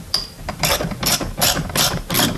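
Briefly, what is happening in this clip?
Hand ratchet with a T30 Torx bit clicking as it backs out a steering-wheel airbag bolt.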